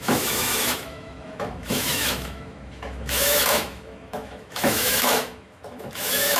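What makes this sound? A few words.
drill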